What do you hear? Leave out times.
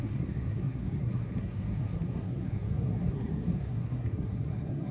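Cabin sound of an Embraer E190 airliner landing: the steady rumble of its GE CF34 turbofans and the airflow.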